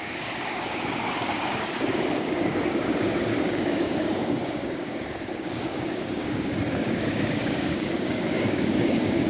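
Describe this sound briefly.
Rain-swollen river churning into the sea where it meets the surf, with waves breaking on a pebble beach: a steady rush of water that swells and eases as the waves come in.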